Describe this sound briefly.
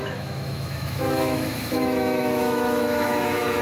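Diesel locomotive air horns sounding a series of long chord blasts over the low rumble of locomotive engines and rolling rail cars.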